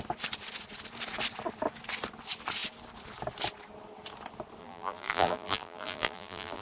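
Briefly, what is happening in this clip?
A run of irregular light taps and clicks.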